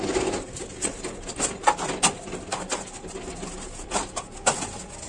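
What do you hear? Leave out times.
Small steel trowel scraping through and spreading a bed of sand-cement mortar on a concrete platform, with sharp clicks as the blade taps and knocks in the mix.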